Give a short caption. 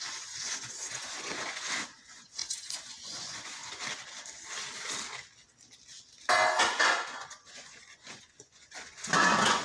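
Fresh pumpkin stems and leaves being handled.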